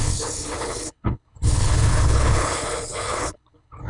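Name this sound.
airbrush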